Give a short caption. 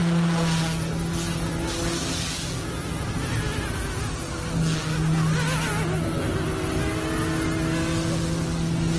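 OMPHOBBY M2 electric RC helicopter in flight: a steady motor-and-rotor whine with higher tones that slide up and down in pitch, and repeated rushes of rotor-blade noise that swell and fade as it manoeuvres.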